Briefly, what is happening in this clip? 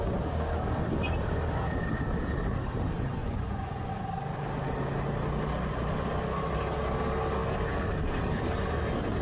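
Steady low rumble of a running vehicle, with a faint engine hum that shifts slightly in pitch.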